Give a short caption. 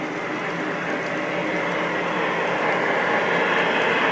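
O-gauge model freight cars, chrome-plated 100-ton covered hoppers among them, rolling past on three-rail track.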